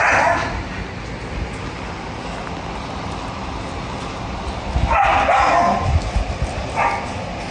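Bully puppy barking in short bursts: one bark at the start, two close together about five seconds in, and a short one about seven seconds in.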